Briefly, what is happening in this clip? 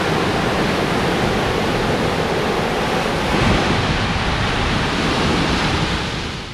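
Small sea waves washing up and running back on a sandy beach: a steady wash of surf, with wind rumbling on the microphone.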